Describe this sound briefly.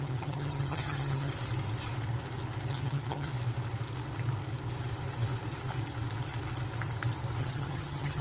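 Hot oil sizzling and crackling steadily in a kadai as curry leaves and slit green chillies fry in it, over a steady low hum.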